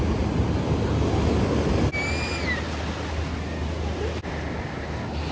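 Ocean surf breaking and washing onto the beach, a steady loud rush of noise with a low rumble. About two and a half seconds in, a short high gliding cry sounds over it.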